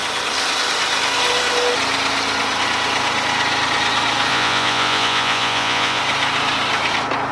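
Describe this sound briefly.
Detroit Diesel engine running steadily, driving the sawmill's large circular saw blade through belts.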